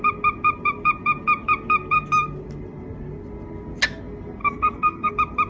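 A rapid, evenly paced run of short, nasal, honk-like beeps, all on one pitch, about five or six a second. It breaks off about halfway through, a sharp click follows, and the beeping starts again near the end.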